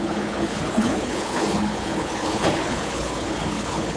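Wooden spoon stirring cake batter in a plastic mixing bowl: soft, continuous scraping and sloshing, with a couple of faint knocks of the spoon against the bowl, over a low steady hum.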